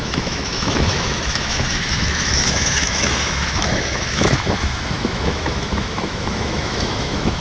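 Steady wind rushing over the microphone, with a low rumble of skate wheels rolling on pavement.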